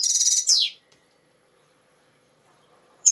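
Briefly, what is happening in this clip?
European goldfinch singing.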